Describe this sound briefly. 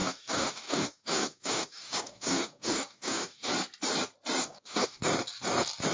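Wet sanding on the grinder's painted cast-iron base, a soft, even scrubbing.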